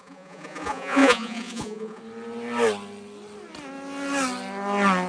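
Four sport motorcycles passing by one after another, each engine note rising as it approaches and dropping sharply as it goes past. A steady idling engine runs underneath.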